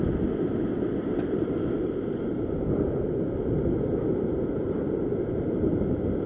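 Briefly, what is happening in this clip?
Ocean swell surging and washing over a rock shelf, with wind rumbling on the microphone. The noise rises and falls slowly.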